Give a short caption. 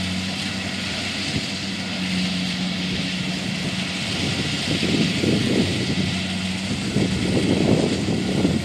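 Kubota DC70 Plus combine harvester's diesel engine running steadily at a distance, a low hum with a hiss above it, as the machine labours in soft, boggy paddy mud.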